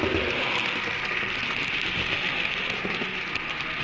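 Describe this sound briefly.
Märklin model train running along the track, heard from the camera riding on it: a steady rushing rattle of wheels on rail, with scattered clicks over rail joints and points.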